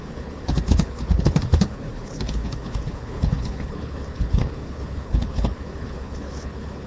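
Computer keyboard keys being typed, irregular clicks with dull thumps in a quick burst about half a second in, then single strokes every second or so, over a steady low hum.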